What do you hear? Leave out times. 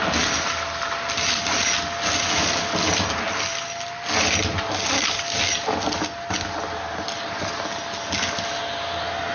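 Vacuum cleaner running with a steady whine while picking up scattered dry debris, which rattles and clatters through the cleaner head and tube in repeated bursts.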